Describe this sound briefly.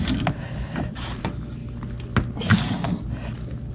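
Tongue-and-groove pliers working a brass water-line fitting on a water heater, making a run of irregular metal clicks and knocks over a steady low hum.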